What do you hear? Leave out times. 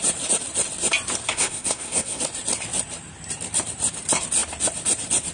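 Peeled ash gourd (white pumpkin) rubbed up and down a handheld flat steel grater resting in a steel plate.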